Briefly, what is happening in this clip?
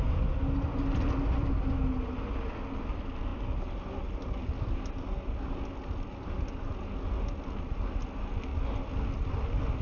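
Mountain bike rolling along a paved path: steady tyre noise with a faint hum, a deep rumble of wind on the microphone, and a few light clicks and rattles from the bike.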